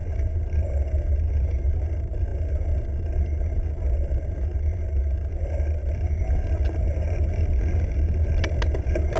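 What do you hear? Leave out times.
Steady wind rumble on a bike-mounted camera's microphone as a mountain bike rolls over a dirt track.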